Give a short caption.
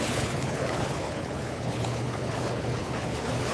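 Motorboat engine running steadily as the hull drives through rough, breaking inlet waves, with splashing spray and wind noise on the microphone.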